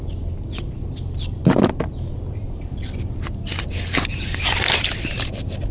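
Chili plants rustling and stems snapping as peppers are picked off by hand, with two loud sharp clicks close together about one and a half seconds in and more crackling rustle later.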